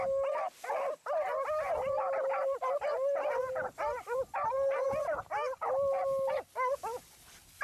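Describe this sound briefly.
A pack of beagles baying together on a rabbit's scent, several voices overlapping in a continuous chorus.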